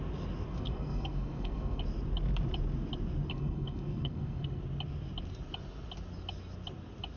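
Car turn-signal indicator ticking steadily, about three clicks a second, starting about half a second in, over the low rumble of the 1.7 CDTI diesel engine and road noise inside the cabin.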